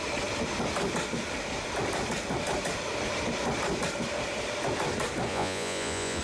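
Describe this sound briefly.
A train running past, its wheels clacking over rail joints.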